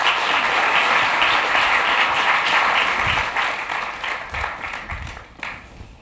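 Audience applauding, the clapping thinning and fading out over the last few seconds.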